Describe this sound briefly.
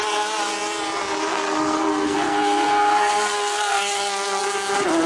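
Racing car engines at high revs, chiefly a Porsche 991 RSR's naturally aspirated flat-six.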